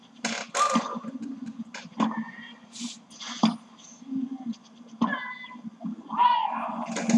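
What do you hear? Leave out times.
A tennis rally heard through a TV speaker.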